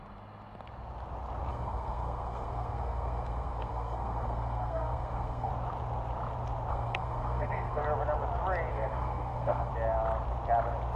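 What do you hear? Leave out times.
A motor running steadily with a low hum, under muffled voices talking.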